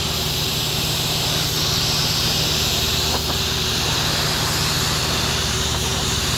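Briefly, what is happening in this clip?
Gravity-feed spray gun hissing as it sprays a coat of primer, in four trigger-held passes with short pauses between.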